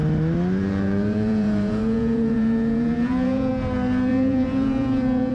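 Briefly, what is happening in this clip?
Arctic Cat two-stroke snowmobile engine running under way, its revs rising and falling repeatedly as the throttle is worked.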